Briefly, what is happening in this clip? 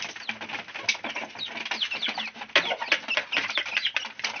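A flock of young chickens clucking and peeping while feeding, with a steady patter of quick beak pecks on the feed tray and concrete floor.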